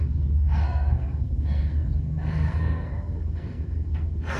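A woman breathing hard and audibly while exercising, with short heavy breaths about once a second.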